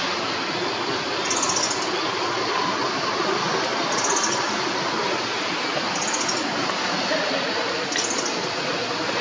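Steady outdoor hiss with a short, high trill repeating about every two seconds.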